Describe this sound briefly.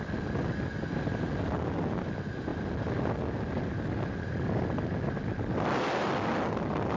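Pegasus Quik flexwing microlight in flight: its Rotax 912S engine running steadily under heavy wind rush on the microphone, which swells in strong gusts several times.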